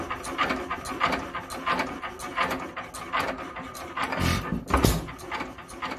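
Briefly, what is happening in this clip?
International Harvester hit-and-miss stationary engine running, with a steady quick clicking of its valve gear and mechanism as the flywheels coast.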